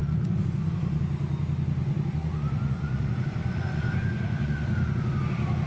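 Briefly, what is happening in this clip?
A heavy diesel engine running steadily.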